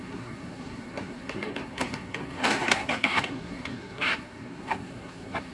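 Canon PIXMA G3420 inkjet printer's mechanism running: a steady low hum, with a burst of whirring and clicking from about two seconds in, then short single clicks at fairly even spacing.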